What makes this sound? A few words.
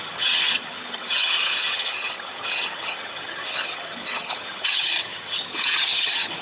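scraping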